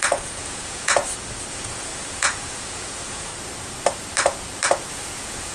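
Computer mouse button clicking, about seven sharp separate clicks at irregular intervals, several heard as a quick press-and-release pair, over a faint steady hiss.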